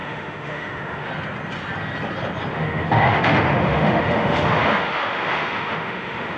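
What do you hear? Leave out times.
Demolition excavator tearing into a gutted office building.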